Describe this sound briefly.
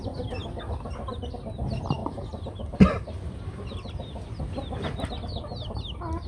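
A flock of young chicks peeping, many short high chirps overlapping without pause.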